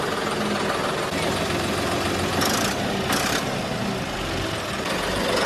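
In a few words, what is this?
tractor engine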